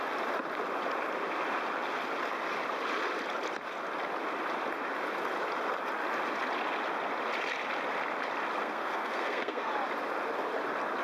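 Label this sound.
river rapids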